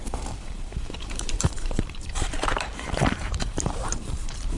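Close-miked chewing of a mouthful of shaved ice: irregular crisp crunches and clicks. A foil pouch crinkles near the end.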